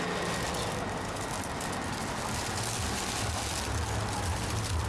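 Steady city street background noise with a low traffic rumble that grows stronger about three seconds in, and paper and plastic bags rustling as they are handled.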